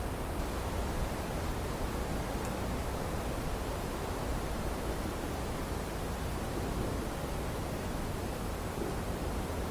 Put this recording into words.
Screeching tree/Vajkard/International Workshop of Art and Design/Zoom h4n